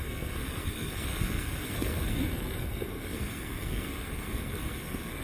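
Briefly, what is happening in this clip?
Wind buffeting the camera microphone of a paraglider in flight, a steady low rumble with no tones.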